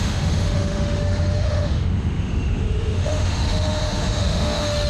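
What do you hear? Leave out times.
Electric motor of a 3D-printed RC Mirage 2000 jet whining steadily in flight.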